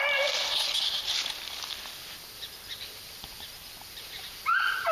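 Beagles baying on a rabbit's trail. A long falling bay dies away over the first second or so, there is a lull, and then the baying starts again with a rising cry near the end.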